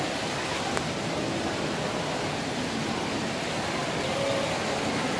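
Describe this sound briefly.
Steady rush of running water from a fountain or water feature, with faint voices of people in the background.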